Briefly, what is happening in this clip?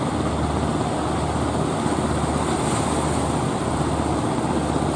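Motor of a wooden fishing boat running steadily as it pushes through breaking surf, over the wash of the waves.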